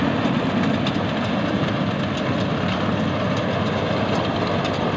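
Yanmar YH850 combine harvester running steadily at close range while its header cuts standing rice, a dense, even machine noise of diesel engine and threshing works.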